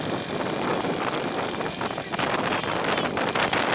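Loud wind rush buffeting the phone microphone on a moving 50cc scooter, with the scooter's small engine running underneath.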